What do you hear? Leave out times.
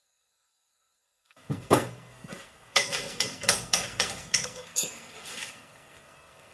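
Metal tools and parts being handled at a stopped lathe.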